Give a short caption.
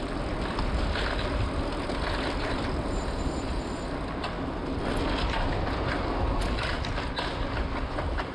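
A mountain bike riding along a city street: a steady low rumble of tyres and wind on the microphone, with frequent clicks and knocks as the bike rattles over cracked, patched asphalt.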